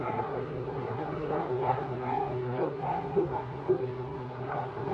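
Dogs barking and yipping excitedly in quick, repeated calls, over a steady low hum.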